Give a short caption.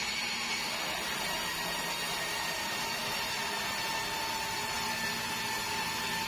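Sawmill band saw headrig running steadily while sawing meranti timber into boards, a continuous machine noise with a high whine over it.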